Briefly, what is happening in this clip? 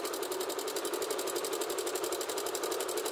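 Electric domestic sewing machine stitching a straight seam through layered pillow fabric at a fast, even rate.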